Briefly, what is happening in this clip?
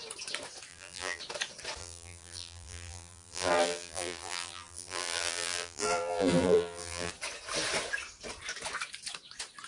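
Hands washing chopped raw pork in a stainless steel bowl of water.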